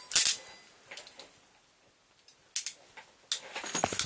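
Hand crimping tool handled and closed on a crimp-type PL259's ferrule on RG213 coax: a couple of loud sharp clicks at the start, a near-silent pause, then a quick run of clicks and small metal rattles near the end.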